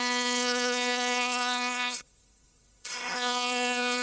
Sound effects > Objects / House appliances
Christmas Tree LED Electromagnetic Field Recording #004
Electromagnetic field recording of a Christmas Tree LED (Light Emitting Diode). The pickup coil is placed on top of the LED and it's capturing part of the sequence where LEDs are gradually changing intensity and color. Electromagnetic Field Capture: Electrovision Telephone Pickup Coil AR71814 Audio Recorder: Zoom H1essential